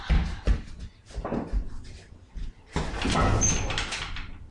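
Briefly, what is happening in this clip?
Kicks and punches landing on a hanging heavy punching bag and a freestanding training dummy: a long run of thuds in irregular bunches.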